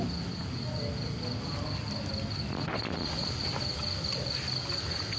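Crickets chirping in a steady high trill, with one sharp knock about two and a half seconds in.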